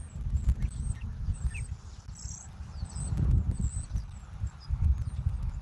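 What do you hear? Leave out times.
Wind buffeting an outdoor microphone in uneven, rumbling gusts, with birds giving many short, high chirps over it.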